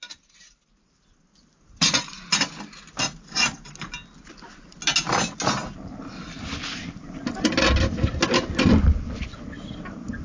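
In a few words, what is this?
clatter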